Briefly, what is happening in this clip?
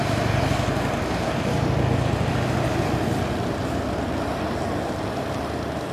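Boiling hot spring churning and surging at its vent, a steady rushing, bubbling noise.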